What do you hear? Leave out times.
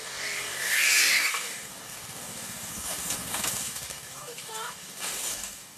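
A motor vehicle engine running.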